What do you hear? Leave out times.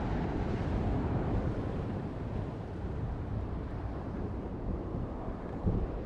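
Ocean surf washing over shoreline rocks, with wind buffeting the microphone.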